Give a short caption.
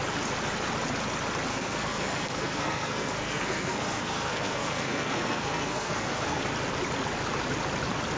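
Rain-swollen woodland stream rushing over rocks and small cascades: a steady rush of water.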